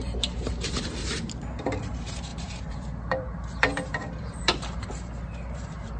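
Light clicks, taps and rubbing from gloved hands handling and routing a rear ABS wheel-speed sensor cable and its clips, with a few sharper clicks in the middle. A low steady hum runs underneath.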